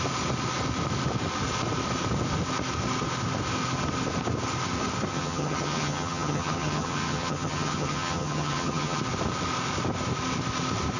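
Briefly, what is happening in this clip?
Passenger speedboat running at speed: a steady engine drone with a few constant tones, mixed with wind and water rushing past.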